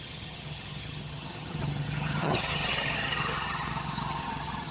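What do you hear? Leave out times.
Outdoor background with a motor vehicle passing on the road.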